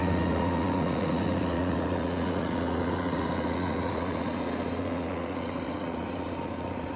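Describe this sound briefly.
The diesel engine of a snow-clearing motor grader runs steadily as it works snow.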